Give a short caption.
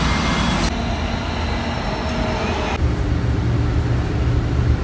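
Low rumble of a subway train approaching a station platform, amid outdoor noise.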